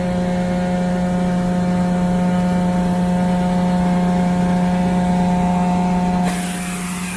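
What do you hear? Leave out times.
Truck-mounted carpet-cleaning machine running steadily while its vacuum draws through an upholstery extraction tool on a fabric couch cushion.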